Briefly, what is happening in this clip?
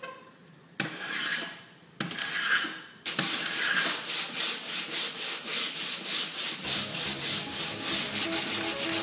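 A hand plane takes a few separate shaving strokes along a round wooden cue shaft.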